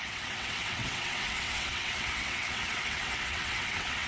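Shrimp frying in oil and garlic in a nonstick frying pan, sizzling steadily while being stirred with a spatula; they are just turning pink, nearly cooked.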